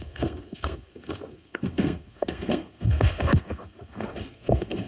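Handling noise: rustling and knocks as a cardboard box and the handheld recording device are moved about, with three sharper thumps in the second half.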